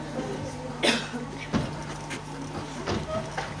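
Background noise of an auditorium full of seated children: a steady low hum with a few scattered short knocks, and a loud cough-like sound about a second in.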